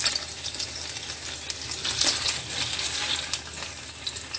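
Oil sizzling and crackling in a nonstick frying pan around two pieces of turmeric-coated rohu fish. Near the end a spatula moves in the pan as a piece is lifted out.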